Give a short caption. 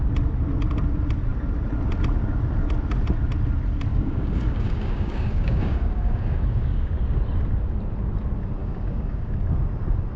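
Bicycle riding over paving, heard from a GoPro mounted on it: a steady low rumble of tyres and wind on the microphone, with frequent short clicks and rattles from the bike.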